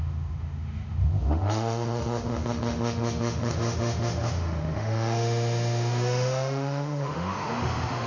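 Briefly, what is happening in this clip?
VW Golf GTI's turbocharged four-cylinder idling.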